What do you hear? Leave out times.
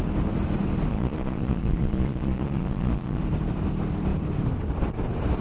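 Honda VFR800 Interceptor's V4 engine pulling under way.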